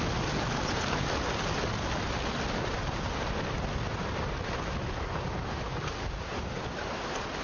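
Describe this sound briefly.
Rockslide: rock breaking off a roadside cliff and crashing down onto the road.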